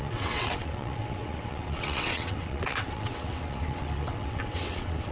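Sheets of thick 3M polishing paper being cut with a razor blade and handled: a few short, dry scraping rustles over a steady low hum.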